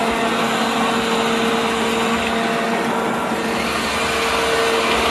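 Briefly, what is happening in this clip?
Robot vacuum running as it cleans: a steady motor and fan whir with a constant two-tone hum.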